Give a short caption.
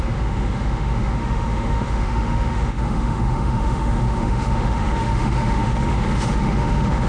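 Diesel engines of two freight locomotives, a GAIA unit and an ALCO RSD16, running as they pass close at low speed.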